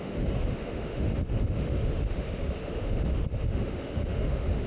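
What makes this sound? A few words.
wind noise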